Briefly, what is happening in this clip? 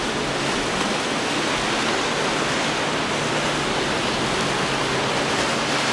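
Waves and surf rushing and breaking in rough water, with wind on the microphone.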